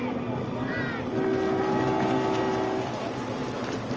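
A horn sounds once, a steady held tone of under two seconds, signalling the start of a deep-water triathlon swim. Behind it runs a steady background of voices and water.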